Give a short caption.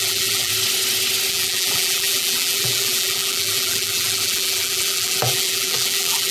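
Mixed vegetables sizzling in oil in a frying pan: a steady hiss with scattered small pops and crackles, over a faint steady hum.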